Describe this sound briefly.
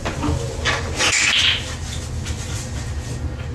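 Knocks and clatter from a toilet being cleaned by hand.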